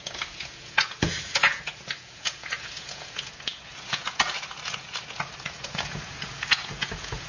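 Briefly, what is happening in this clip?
Instant noodles being stir-fried in a hot pan with chopsticks.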